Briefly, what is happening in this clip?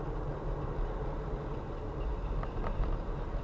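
Steady low rumble of a car driving, engine and road noise heard from inside the cabin.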